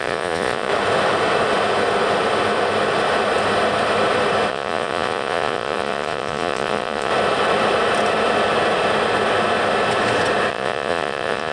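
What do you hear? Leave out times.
Steady in-flight noise heard inside a Boeing 707-329C: its four Pratt & Whitney JT3D turbofans running and air rushing past the fuselage, an even rushing hiss with a faint steady whine above it.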